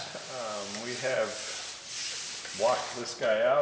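A palm rubbing across the sanded body-filler surface of a car trunk lid, a dry hiss most evident in the first half, as the panel is felt by hand for waves after block sanding. An indistinct voice is heard over it.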